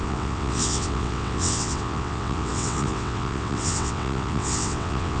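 Felt tip of a permanent marker scratching on paper while colouring in, faint short strokes about once a second, seven in all. A steady low hum sits underneath.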